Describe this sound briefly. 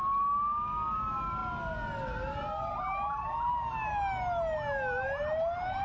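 Sirens of several fire engines sounding at once.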